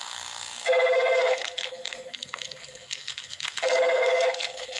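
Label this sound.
telephone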